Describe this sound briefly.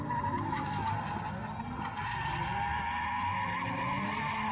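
Drift cars sliding sideways with the tyres skidding and screeching, the engines revving up and down again and again as the throttle is worked through the slide.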